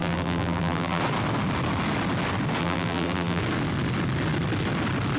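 F-16 Fighting Falcon's turbofan engine running during a ground engine test, the jet held in place by a trim pad anchoring system: a loud, steady jet roar with a deep rumble underneath.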